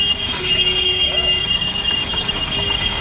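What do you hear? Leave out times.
Busy roadside street noise.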